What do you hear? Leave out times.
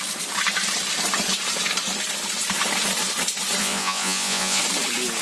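Dozens of live crabs scrabbling and clattering against the metal of a pot as they are tipped out of a wet sack: a dense, steady mass of tiny clicks and scrapes with water running off.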